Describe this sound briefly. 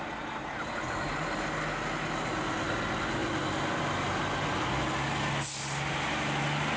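Diesel engine of a 2009 Spartan Gladiator/4 Guys fire engine running as the truck pulls out and drives off.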